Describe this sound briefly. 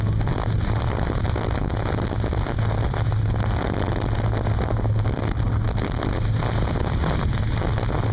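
Steady rush of wind and splashing water past a moving motorboat, with the boat's engine droning low underneath.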